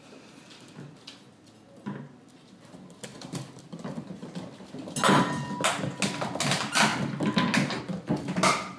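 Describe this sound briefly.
Six-week-old vizsla puppies at play.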